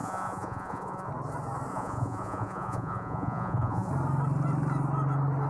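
A flock of white laying hens clucking and squawking, disturbed by a hand reaching in under them for eggs. A low steady hum swells from about halfway in.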